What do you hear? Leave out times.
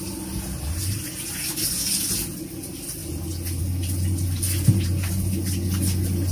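Bathtub tap running as a cloth is rinsed under it.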